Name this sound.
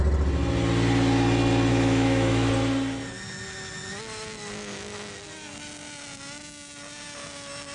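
lawn mower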